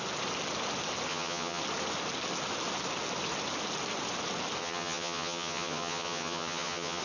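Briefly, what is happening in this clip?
Steady rain falling.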